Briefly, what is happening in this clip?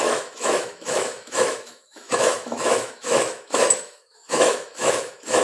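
Coconut flesh being scraped out of a coconut half with a hand-held serrated coconut scraper.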